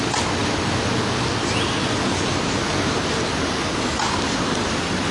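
Tennis racket striking a ball twice, about four seconds apart: two sharp pings over a steady low background rumble.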